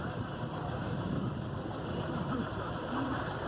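Steady wind and choppy sea noise aboard a fishing boat, with wind noise on the microphone.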